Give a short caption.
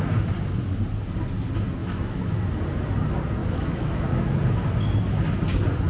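Ghost train ride car rumbling steadily along its track.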